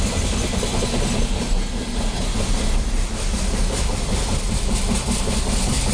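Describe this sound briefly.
CSX Tropicana freight train of refrigerated boxcars rolling past at close range, a steady loud rumble of steel wheels on the rails, heard from a car pacing alongside it.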